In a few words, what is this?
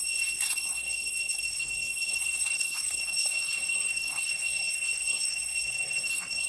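food preparation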